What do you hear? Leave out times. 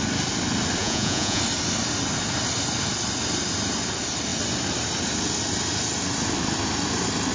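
Eurocopter EC135 air-ambulance helicopter running on the ground with its rotors turning: a steady high turbine whine over the thrum of the rotor blades.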